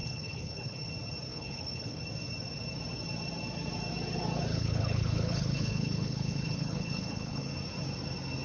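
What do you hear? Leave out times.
Insects droning on a steady high-pitched note.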